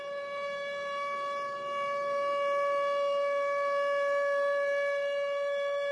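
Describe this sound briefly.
Tornado warning siren wailing.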